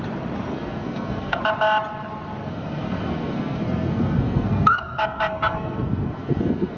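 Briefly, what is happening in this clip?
Busy city road traffic running.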